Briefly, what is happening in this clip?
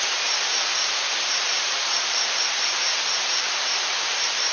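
Insect chorus: a steady high drone with rapid pulsed cricket-like chirping throughout.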